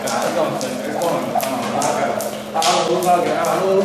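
Jump rope slapping the floor in a steady rhythm, about three sharp ticks a second, with voices in the background.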